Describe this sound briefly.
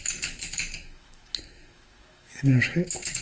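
Computer keyboard typing in bursts of rapid keystrokes separated by short pauses.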